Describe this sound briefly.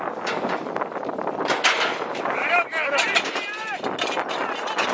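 Wind buffeting the microphone, with scattered sharp knocks.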